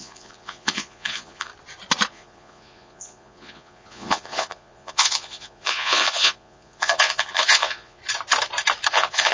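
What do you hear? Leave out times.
Scattered clinks, taps and rustles of lightweight metal camp-cooking gear being handled and packed on an aluminium folding table. A titanium pot and a perforated spirit-burner stand are lifted and knocked together, a mesh stuff sack rustles as it is worked over them, and an aluminium mess tin is set down on the table.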